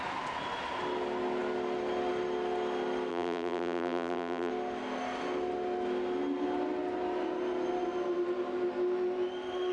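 Ice rink goal horn sounding one long, steady chord, starting about half a second in, over general crowd noise: the signal that a goal has been scored.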